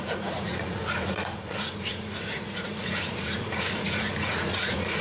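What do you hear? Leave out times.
Irregular scraping and clinking of a kitchen utensil against cookware, over thick sugar syrup bubbling in the pan.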